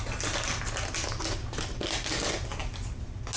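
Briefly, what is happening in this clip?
Wrapper of a Topps Trash Can Trolls trading card pack crinkling and tearing as it is opened by hand, in short irregular crackles.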